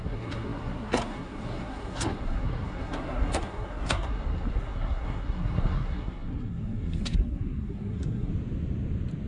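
Scattered clacks and knocks of camp gear being handled at the back of a 4WD: a rear drawer slid out, then a ladder set against the vehicle. All of it sits over a steady low rumble of wind on the microphone.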